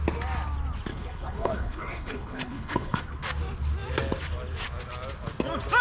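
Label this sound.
tennis ball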